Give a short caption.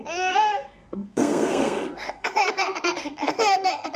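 A baby laughing hysterically in repeated peals of high, bouncing pitch, broken by a couple of rougher, breathy bursts.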